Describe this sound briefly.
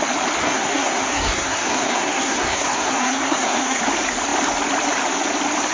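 Shallow rocky stream flowing over stones in a small cascade: a steady, unbroken splashing of water.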